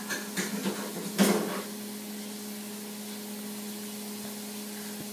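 Handling noise of the recording camera: rustles and light knocks, with one sharper knock about a second in, then only a steady low hum.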